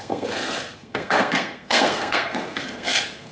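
Hockey stick blade striking and scraping pucks on a concrete floor: a string of sharp clacks with scrapes between them, from about half a second in.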